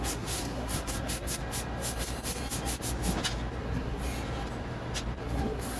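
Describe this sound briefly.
Steady low hum of a CNC press brake and the shop around it.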